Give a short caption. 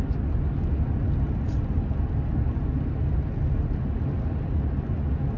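Steady, low road and engine noise inside a car cruising at highway speed.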